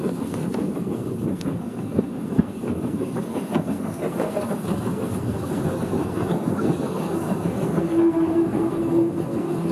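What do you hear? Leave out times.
Steam locomotive No. 2 running along the line, heard from its footplate: a steady clatter of wheels over the rail joints mixed with the hiss of steam.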